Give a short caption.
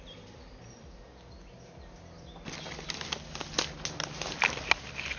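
Leaves and branches rustling and crackling against clothing and gear as a person pushes quickly through woodland undergrowth.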